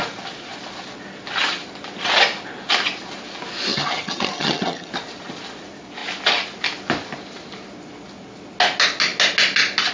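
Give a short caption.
A utensil stirring a thick spinach, ricotta and cheese mixture in a bowl by hand, with irregular scrapes and clicks against the bowl.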